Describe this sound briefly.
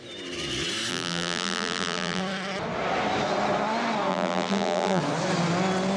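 Turbocharged four-cylinder World Rally Car engines at full throttle on gravel, in separate passes joined by cuts.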